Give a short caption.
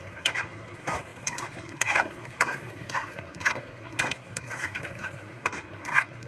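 Slotted spatula stirring thick butter chicken gravy in a metal pan.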